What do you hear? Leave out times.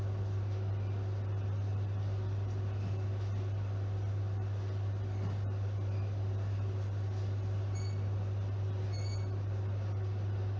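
ER9P electric multiple unit under way, heard from inside the carriage: a steady low electrical hum over the rumble of wheels on rail.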